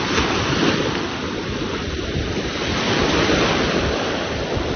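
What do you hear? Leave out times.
Small Baltic Sea waves washing up onto a sandy beach and fizzing back as foam, with wind rumbling on the microphone.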